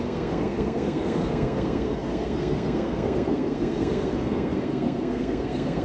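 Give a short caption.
R160B subway train pulling into the station.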